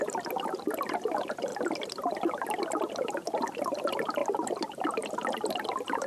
Forêt Domaniale de Mormal, France - Small stream under a thick layer of ice
The recorder is placed directly on the ice, water flows beneath it.
France métropolitaine, European Union, 12 February 2012, 15:08